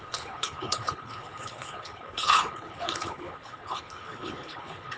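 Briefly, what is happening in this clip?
People eating rice and chicken curry with their hands: irregular wet mouth clicks, lip smacks and chewing.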